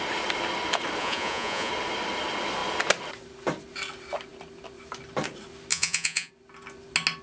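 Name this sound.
tap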